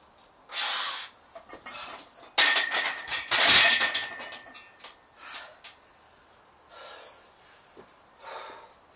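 A heavy exhale, then a barbell loaded with about 187.5 kg of iron plates racked into a steel power rack: a metal clatter with one hard clank and a ringing that lasts a couple of seconds. Heavy breathing follows.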